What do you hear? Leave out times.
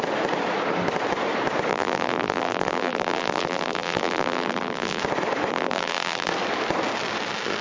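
Cake fireworks firing in rapid, unbroken succession: a dense stream of launch shots and bursting shells with crackle.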